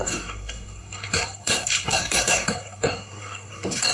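A metal spoon clicking and scraping against a dish as curry is scooped up: a run of about ten sharp clicks, starting about a second in and ending near the end.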